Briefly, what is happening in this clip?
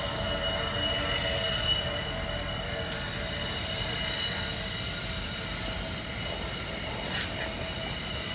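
Steady mechanical background hum with a faint, constant high whine.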